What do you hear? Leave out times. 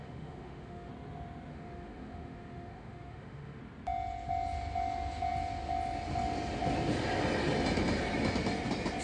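Taiwan Railways passenger trains passing close by at a level crossing: wheels clattering and rumbling over the rails under a steady ringing tone from the crossing's warning bell.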